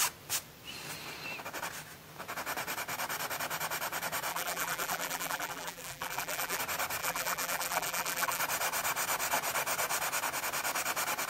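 White Conté crayon scratching across tan card in fast, even back-and-forth strokes, laying in the white highlights of a portrait. A couple of light taps come in the first second, and there is a short break about halfway through.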